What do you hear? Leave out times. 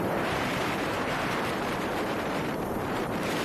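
Loud, steady wind buffeting the phone's microphone at riding speed, a continuous rush that covers any engine sound.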